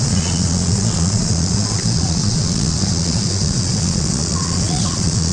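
Steady, high-pitched drone of insects. A low steady rumble runs underneath, and a few faint short chirps come about four and a half seconds in.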